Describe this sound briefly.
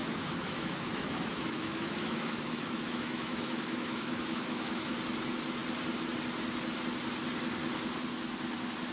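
Champion Machinery paper-bag rope braiding machine running at speed, its bobbin carriers circling the braiding head.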